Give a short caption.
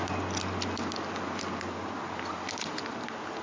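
Small zip-lock plastic bag of rough opal rubs handled and tilted in the hand: irregular light clicks and crinkles as the stones shift inside the plastic.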